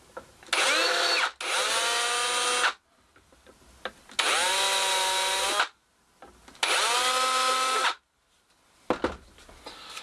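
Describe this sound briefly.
Small clicks and knocks of hand work.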